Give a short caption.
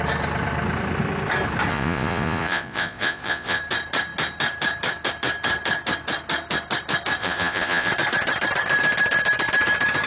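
Guardrail post-ramming machine: its engine runs steadily.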